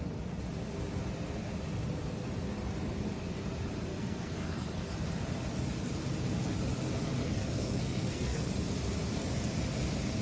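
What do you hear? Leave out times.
An N scale model freight train running past at steady speed: a continuous rolling noise from the wheels on the track, unchanging for the whole pass.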